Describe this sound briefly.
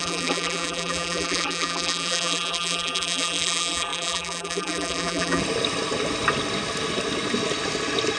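Scuba regulator breathing heard underwater.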